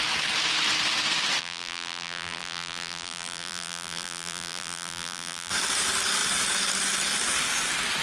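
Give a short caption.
N-gauge model of a 683 series 4000 'Thunderbird' electric train running along model track, a steady rushing rattle of small wheels on the rails.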